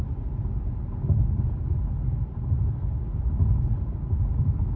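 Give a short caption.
Car cabin road noise at highway cruising speed: a steady low rumble of tyres and engine, unchanging throughout.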